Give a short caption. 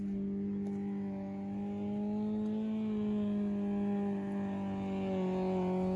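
Off-road race car's engine held at high, nearly steady revs under load.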